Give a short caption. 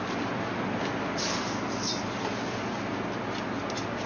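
Steady mechanical hum of a commercial kitchen, with a few sharp knocks of stainless-steel pans and brief gritty rustles of a coarse salt-and-herb rub being worked by hand.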